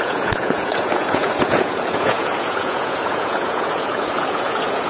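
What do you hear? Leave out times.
Steady flowing river water.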